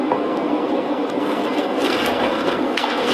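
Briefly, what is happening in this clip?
TIG arc from an Eastwood TIG 200 welder brazing a steel patch onto a brass radiator tank with silicon bronze filler rod.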